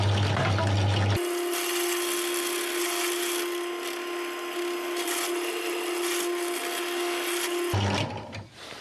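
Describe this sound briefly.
Workshop tool work in separate bursts.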